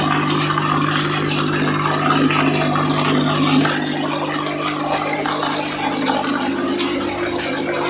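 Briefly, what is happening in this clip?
Water running and trickling through the PVC pipes of a homemade hydroponic system, over a steady low hum.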